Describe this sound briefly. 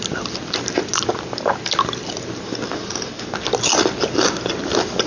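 Close-miked biting and chewing of fried chicken wings as meat is picked off the bone, with short crisp crunches throughout.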